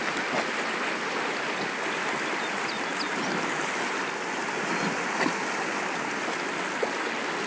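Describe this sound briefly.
Steady rush of the Firehole River's flowing water, with a few faint ticks.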